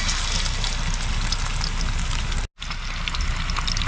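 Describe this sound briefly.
Pieces of carp sizzling in hot oil in a wide frying pan, with a steady hiss and many small spitting pops.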